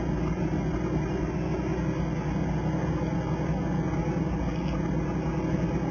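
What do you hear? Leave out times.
A 4x4's engine running steadily, a continuous low rumble, during a winch recovery of a rolled-over vehicle.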